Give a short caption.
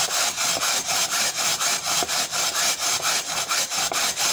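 Apple being grated by hand on a plastic grater lid over a glass container: continuous rasping, scraping strokes in a quick, even back-and-forth rhythm, broken by a few short pauses.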